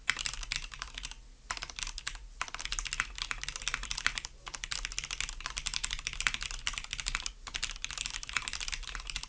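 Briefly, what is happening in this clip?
Continuous typing on a gasket-mounted NESON Design 700E custom mechanical keyboard with an aluminium plate, lubed Cherry Nixie linear switches and PBT keycaps: a dense stream of key clacks. The typing stops briefly a few times.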